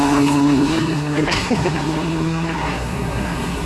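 Road traffic with a steady engine hum. A short laugh comes about a second in.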